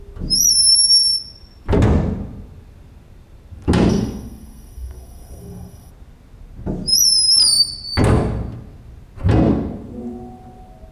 Sound effects > Objects / House appliances
Wardrobe. Chest of drawers. Door. Door creaking.
Recorded that sound by myself with Recorder H1 Essential